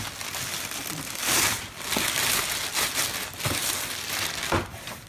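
Thin plastic shopping bag crinkling and rustling as a cardboard shoebox is pulled out of it, with two sharp knocks near the end, the first the loudest.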